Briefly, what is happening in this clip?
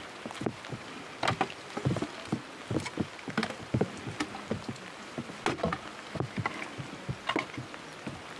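Small axe splitting firewood into kindling on a chopping block: irregular sharp chops, about nine loud strikes among many softer knocks of wood on wood.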